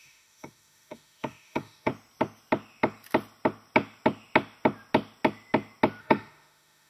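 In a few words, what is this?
wood chopping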